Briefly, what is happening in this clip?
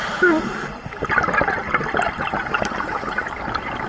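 Scuba diver breathing through a regulator underwater.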